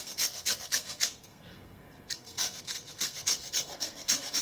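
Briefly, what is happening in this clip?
Lemon peel being grated on a small handheld metal grater.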